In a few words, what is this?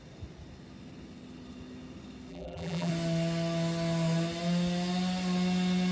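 chainsaw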